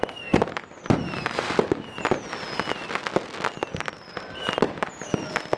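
Many consumer fireworks going off at once: an irregular string of sharp bangs and pops, overlaid by several whistling fireworks, each a high whistle that falls in pitch.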